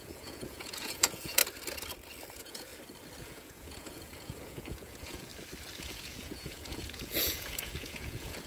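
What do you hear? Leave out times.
Bicycle tyres rolling over a gravel forest track, a steady rumble of tyre noise with scattered clicks and rattles from stones and the bike's parts.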